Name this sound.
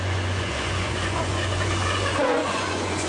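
passenger train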